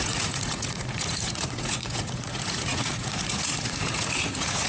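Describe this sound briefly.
Clear plastic bag crinkling as grey plastic model-kit sprues are handled inside it and pulled out, with many sharp clicks of the plastic parts knocking together.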